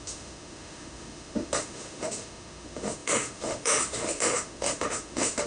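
Metal spoon stirring thickened, reducing milk in a pot, clinking and scraping against the pot's sides. The strokes start sparsely about one and a half seconds in and come quicker and louder from about halfway.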